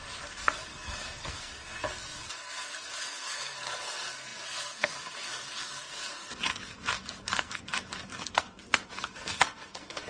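Kimchi sizzling in a frying pan with sesame oil as it is stirred with a wooden spatula. About six seconds in, this gives way to scissors snipping through a crinkly plastic-foil seasoned laver bag, a run of sharp crackles and snips, loudest near the end.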